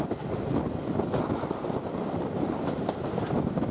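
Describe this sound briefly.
Steam-hauled passenger coach running along the line: a steady rumble of wheels on rail, with wind, heard from an open carriage window.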